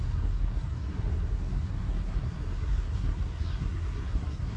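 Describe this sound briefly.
Steady low background rumble, with a few faint short clicks now and then.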